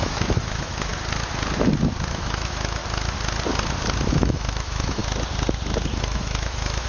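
Leyland Mini 1000's 998 cc A-series engine running as the car reverses slowly onto gravel, with the tyres crunching and crackling over the stones over a steady low engine hum.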